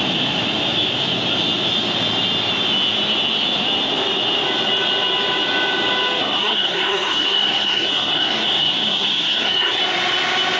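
Many motorcycle engines running together as a large group of bikes rides slowly by, a steady loud mass of engine noise. A held tone sounds for a few seconds from about four seconds in.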